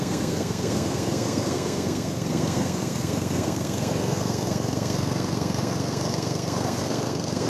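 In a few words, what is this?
motorcycle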